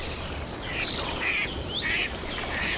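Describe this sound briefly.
Outdoor nature ambience.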